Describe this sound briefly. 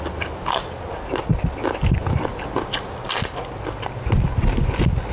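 A person eating: irregular biting and crunching with chewing, sharp crisp crunches mixed with soft low chewing thumps.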